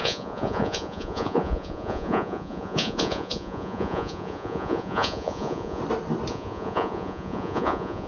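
Small dog tussling with a plush toy on a wooden floor: its claws click and scrabble on the floorboards and the toy scuffs and thuds, in irregular clicks and knocks.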